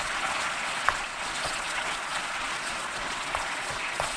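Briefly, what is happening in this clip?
Black bean sauce sizzling and bubbling in a nonstick frying pan as it simmers down, stirred with a wooden spatula.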